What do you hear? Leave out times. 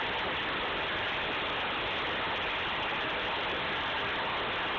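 OT-64 SKOT armoured personnel carrier's Tatra V8 diesel engine running steadily under way, very loud, heard from on top of the hull through a phone's microphone.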